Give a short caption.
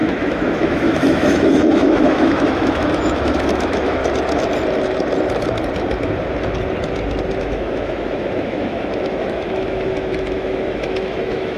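Model train rolling along its track, heard from on board.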